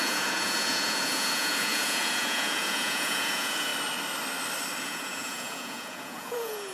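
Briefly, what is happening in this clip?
Gas turbine of a large RC Hughes 500E scale model helicopter, with its rotor, running with a steady high whine while it flies low and lands.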